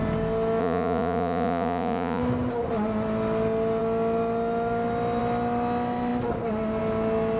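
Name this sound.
race car engine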